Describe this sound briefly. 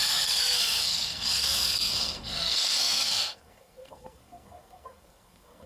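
A small electric drill bores a hole through a brass spoon blank in three bursts.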